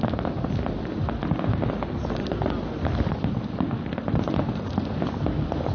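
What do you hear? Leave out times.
Fireworks going off in a dense, continuous barrage: many sharp bangs and crackles close together without a pause.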